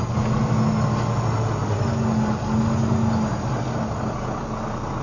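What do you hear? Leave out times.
Diesel engine of a Volvo B9TL double-decker bus running as the bus drives, heard from inside the passenger saloon.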